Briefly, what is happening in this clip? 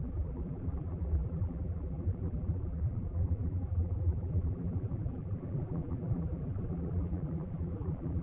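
Steady cabin noise of an Airbus A320 in flight, heard from a window seat over the wing: a deep, even rumble of the engines and rushing air.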